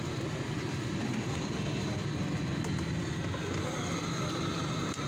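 Steady roadside traffic rumble with a low hum, and two sharp clicks, about three and five seconds in.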